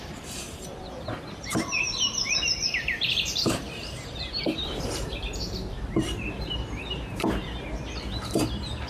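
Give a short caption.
Small birds chirping throughout.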